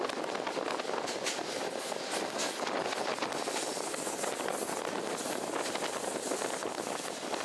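Passenger train running along the track, heard from an open carriage window: a steady rumble of wheels on rail with a constant scatter of small clicks and rattles, and wind buffeting the microphone.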